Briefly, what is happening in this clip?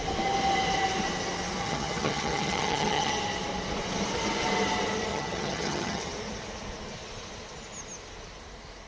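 Southeastern electric multiple-unit train running along the platform.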